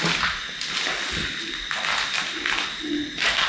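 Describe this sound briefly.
Footsteps crunching irregularly over rubble and grit on a concrete floor, over a faint steady high-pitched tone.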